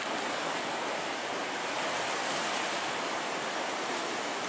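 Sea swell surging and foaming around shoreline rocks: a steady rush of whitewater.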